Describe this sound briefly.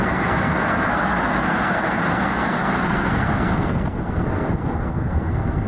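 Class 66 diesel-electric freight locomotive, with its two-stroke V12 engine, passing close while hauling two Class 37 diesel locomotives, with wheels running over the rails.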